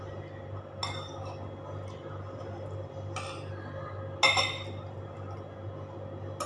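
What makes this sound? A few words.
cutlery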